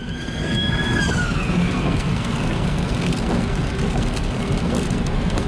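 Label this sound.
rain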